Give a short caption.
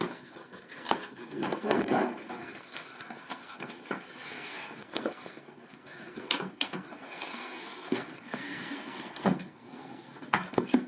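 Hands handling packaging: rustling and scraping of cardboard and a foam sheet, with irregular knocks and taps as a boxed model is moved on a table.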